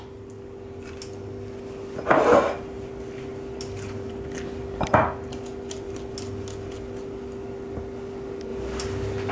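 A metal spoon scraping and knocking against a small ceramic ramekin while tomatoes are hollowed out, with two louder knocks and, near the end, a few sharp clicks as the spoon is set down on the counter. A steady low hum runs underneath.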